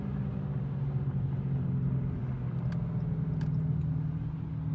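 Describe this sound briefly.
Dodge Challenger R/T's Hemi V8 heard from inside the cabin, pulling through the gears several times with revs rising and falling.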